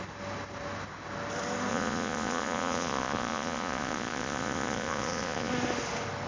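Honeybee buzzing close by in flight around aster flowers, a steady hum that swells about one and a half seconds in and drops away near the end.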